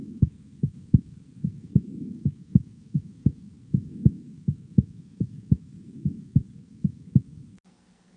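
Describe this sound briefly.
Auscultated heartbeat with a third heart sound (S3): the lub-dub of S1 and S2 followed early in diastole by an extra soft, low beat, making a three-beat ventricular gallop. A sign of mitral regurgitation or heart failure, though normal in children and in pregnancy.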